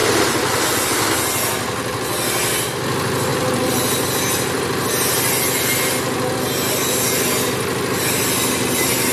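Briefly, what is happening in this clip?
Small single-cylinder diesel engine running steadily, driving the vibrator of a manual paving-block press. Over it comes repeated rattling and scraping as concrete mix is spread and levelled in the steel mould.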